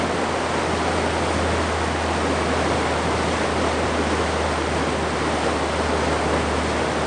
福興村, Ji'an Township - waterways
Streams of sound, Very Hot weather, Farmland irrigation waterways
Zoom H2n MS+XY
Hualien County, Ji-an Township, 花23鄉道, 28 August 2014, 08:31